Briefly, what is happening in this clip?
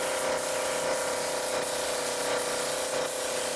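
Compressed-air spray gun hissing steadily as it sprays finish over a wooden slab, with a steady machine hum underneath.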